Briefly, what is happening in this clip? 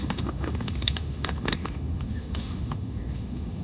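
Crisp crunching and crackling of a wrapped biscuit being eaten up close.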